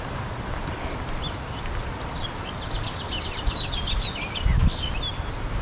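A small bird singing a fast trill of high chirping notes for about three seconds, over steady outdoor background noise, with a couple of low thuds.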